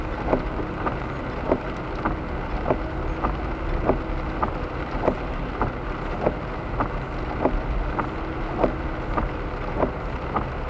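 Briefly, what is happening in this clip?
Car cabin noise while driving on wet streets in rain.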